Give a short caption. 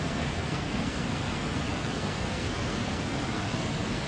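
A small waterfall rushing over boulders into a pool, a steady loud rush of water.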